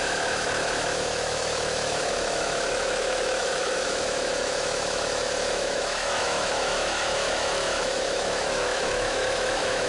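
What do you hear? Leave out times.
Makita JR3050T corded reciprocating saw cutting through a thick timber beam with nails in it, pulled into the cut by a hanging 5 kg weight.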